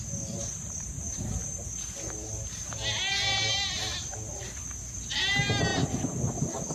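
Goats screaming: a loud, wavering bleat about three seconds in and a shorter one about five and a half seconds in, with fainter bleats before them.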